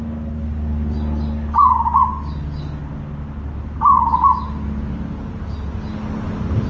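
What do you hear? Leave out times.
Zebra dove calling over and over.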